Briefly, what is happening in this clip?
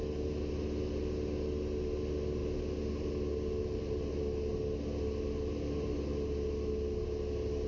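Cessna 172M Skyhawk's four-cylinder Lycoming engine and propeller running steadily in flight, heard inside the cabin as a constant drone.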